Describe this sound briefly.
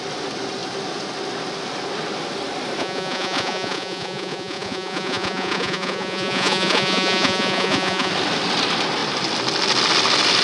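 Automatic car-wash water spray and rotating brushes scrubbing over a car, heard from inside the cabin: a steady rushing hiss with a low machine hum.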